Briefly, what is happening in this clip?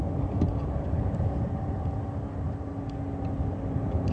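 Several GE AC4400CW diesel-electric freight locomotives under power, their V16 diesels a steady engine hum with a deep rumble underneath.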